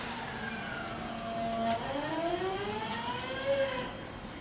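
GTO-thyristor VVVF inverter of a JR East 209-series electric train whining. Tones fall at the start, hold one steady pitch for about two seconds, then several tones rise together, as at low-speed acceleration, and fade near the end.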